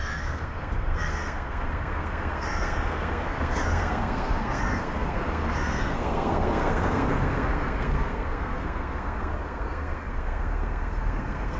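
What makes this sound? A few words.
bird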